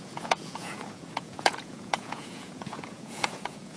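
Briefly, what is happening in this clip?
Footsteps crunching in packed snow, a crisp irregular crackle of steps with no steady rhythm.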